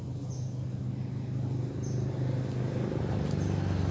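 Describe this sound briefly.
A motor engine passing.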